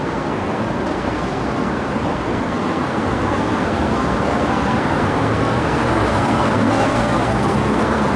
대한민국 서울특별시 서초구 우면동 산69-5 - Umyun-dong, Sun-am Bridge
Umyun-dong, Sun-am Bridge
우면동 선암교 밑